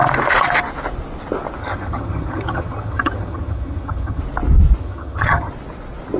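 Handling and climbing-gear noise: a quick clatter of clicks and scrapes in the first second, scattered light ticks, a low rumble near five seconds, then a second short clatter of clicks.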